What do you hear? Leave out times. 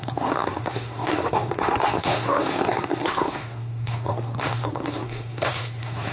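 Cardboard shipping box being handled: irregular scrapes, rustles and light taps of cardboard and packing tape.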